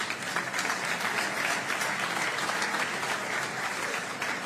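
A large audience applauding, building over the first couple of seconds and tailing off near the end.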